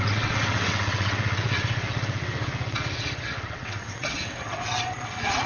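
A small engine running steadily, a low pulsing hum that is loudest in the first half. From about three and a half seconds in, a metal spatula scrapes and clinks a few times against a large iron pan while cooked chilli parotta is scooped out.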